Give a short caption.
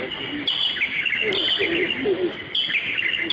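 Small birds chirping in short high bursts, four clusters of quick chirps, with people talking faintly underneath.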